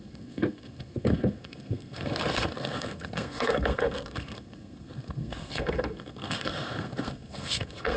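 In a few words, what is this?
trading cards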